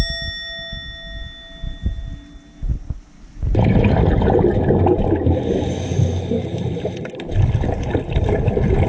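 A single bell-like ding rings out and fades over about two seconds. About three and a half seconds in it gives way to the rushing, bubbling water noise of a scuba diver underwater, which dips briefly just before it swells again.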